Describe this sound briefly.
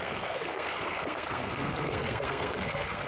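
Water trickling and dripping with many small, light splashes as a wet fishing net is handled over shallow floodwater.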